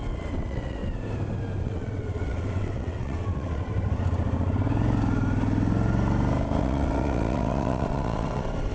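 Motorcycle engine running under way on the road, its pitch climbing between about four and a half and eight and a half seconds in as it speeds up.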